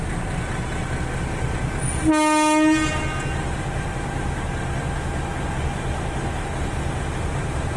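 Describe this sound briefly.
A diesel-hauled passenger train running, heard from aboard one of its coaches: a steady rumble of wheels and engine.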